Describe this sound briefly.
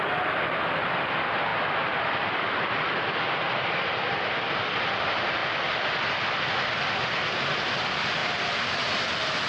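Boeing 777 freighter's GE90 turbofan engines in reverse thrust during the landing rollout.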